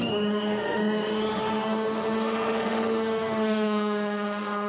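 Racing car engine running at high, steady revs as the car speeds past, with a slight fall in pitch in the middle.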